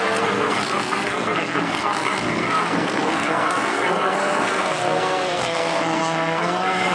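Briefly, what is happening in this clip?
Engines of several autocross race cars revving up and down together as they drive the dirt track, their pitch rising and falling continually.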